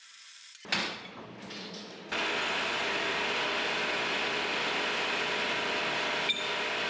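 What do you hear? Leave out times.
A power tool running steadily on metal.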